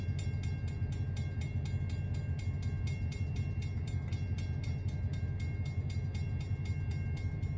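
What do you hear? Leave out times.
Western-Cullen-Hayes mechanical railway crossing bell ringing in a fast, even stream of strikes, over a steady low rumble from the passing train.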